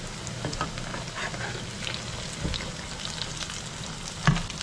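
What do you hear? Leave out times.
Potato pancakes sizzling and crackling as they shallow-fry in hot vegetable oil in a skillet.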